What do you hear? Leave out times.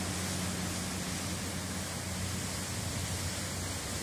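Steady rushing of a waterfall in monsoon spate, muddy floodwater pouring over rock ledges.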